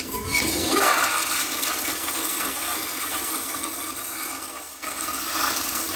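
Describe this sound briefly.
American Standard Madera commercial toilet flushed by its chrome flushometer valve.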